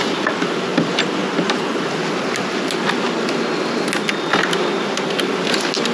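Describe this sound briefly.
Honeybees buzzing around an open hive, a steady low hum, with a scattering of short sharp clicks and taps throughout.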